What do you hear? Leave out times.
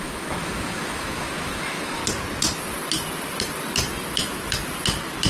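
Metal tent pegs being hammered into the ground.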